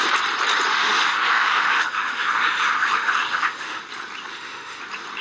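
Audience applauding, a dense patter of many hands clapping that fades away over the last couple of seconds.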